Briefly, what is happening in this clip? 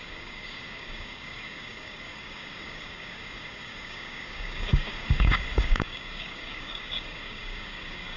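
River rapids rushing steadily over rocks, with a few sharp knocks.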